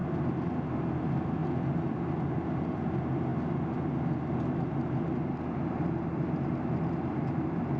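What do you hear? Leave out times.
Jet airliner cabin noise in flight: the engines and rushing air make a steady, unbroken roar with a constant low hum beneath it.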